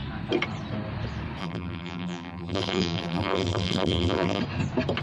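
Hands handling a new spin-on oil filter canister while wiping used oil onto its rubber O-ring: a couple of clicks, then a stretch of rustling and scraping handling noise about two and a half seconds in.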